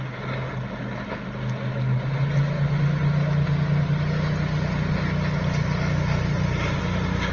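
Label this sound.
jet boat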